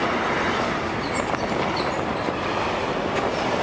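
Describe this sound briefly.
Freight train passing: a steady rumble of wheels on rails.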